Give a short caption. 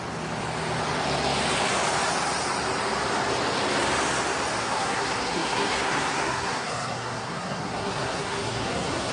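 Street traffic: vehicles passing one after another, each swelling and fading.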